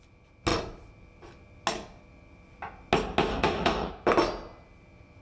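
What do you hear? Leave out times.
Hammer blows on a wooden counter top.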